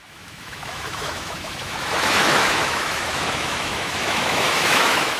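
Ocean waves washing in, swelling twice and fading away.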